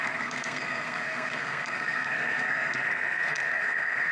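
HO scale model freight cars rolling along the track, a steady whir with scattered light clicks.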